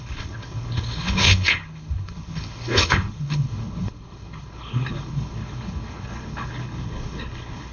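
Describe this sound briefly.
Kitchen knife cutting through an apple on a wooden cutting board, the blade knocking on the board with each cut.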